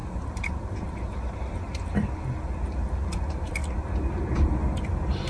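Steady low rumble inside a car cabin, with a few faint clicks. Near the end comes a soft breathy hiss as vape vapour is exhaled.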